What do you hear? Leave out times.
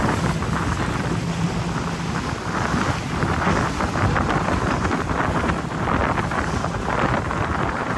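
Wind buffeting the microphone and water rushing past the hull of a fishing boat running at speed, with the steady drone of its Mercury outboard motor underneath.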